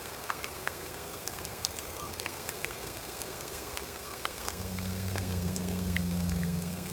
Soundscapes > Nature
Recording in light rain, accompanied by a mosquito that found my microphone to be interesting. Tascam DR-60 Rode NTR3